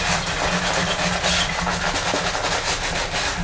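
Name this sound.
shaving brush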